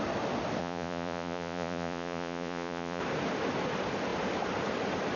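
Cold-water mountain brook rushing over rocks and a small cascade: a steady, even rush of water.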